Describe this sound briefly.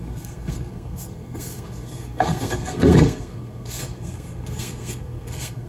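Paintbrush stroking a thin coat of spar urethane along a painted wooden 2x4.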